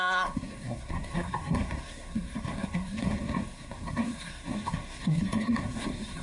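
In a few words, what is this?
horn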